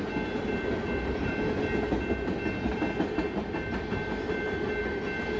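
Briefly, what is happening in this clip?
Freight train cars (covered hoppers and tank cars) rolling past, their steel wheels rumbling and clattering over the rail joints.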